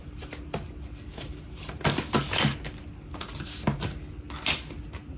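Tarot cards being handled and drawn from the deck: scattered rustles and light snaps of card stock, the sharpest about halfway through and again near the end.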